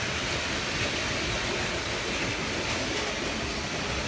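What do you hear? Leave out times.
Motorised LEGO trains running around a plastic-track layout, a steady mechanical noise of small motors and wheels on the rails.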